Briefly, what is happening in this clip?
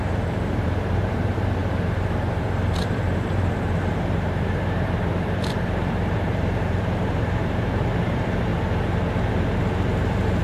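Two ST40s diesel locomotives working in tandem, approaching with a mixed train: a steady low engine drone that grows slowly louder as they draw nearer.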